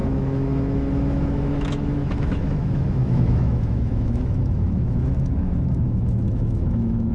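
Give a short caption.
Toyota GR Yaris's turbocharged 1.6-litre three-cylinder engine, heard from inside the cabin, driven hard: revs climb again and again and drop sharply at each gear change or lift-off.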